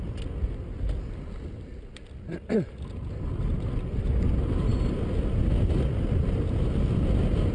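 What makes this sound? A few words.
wind noise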